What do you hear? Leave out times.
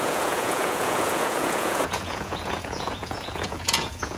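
Steady heavy rain.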